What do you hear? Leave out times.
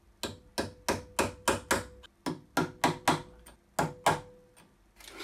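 Hammer tapping transfer punches to mark hole centres through an aluminium bar: about a dozen and a half sharp metallic taps in three quick bursts, with a faint ringing note under them.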